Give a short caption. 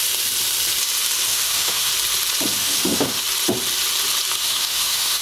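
Ground beef patties frying in hot oil in an Instant Pot's stainless steel inner pot.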